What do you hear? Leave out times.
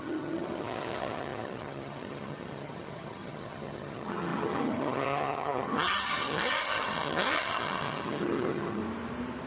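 Ferrari sports car engines revving and pulling away one after another, the pitch rising and falling in repeated revs.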